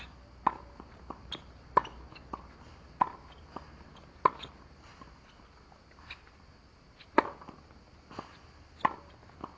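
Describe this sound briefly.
Tennis balls struck by a racket and bouncing on a hard court.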